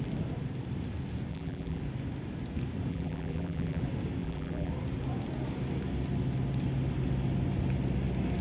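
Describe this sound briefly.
Heavy rain pouring down as a passenger train runs past.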